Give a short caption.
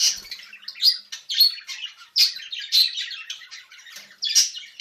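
Budgerigars chattering and chirping in repeated bursts of high, rapid warbling.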